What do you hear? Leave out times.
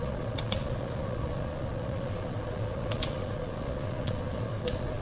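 Computer mouse clicking.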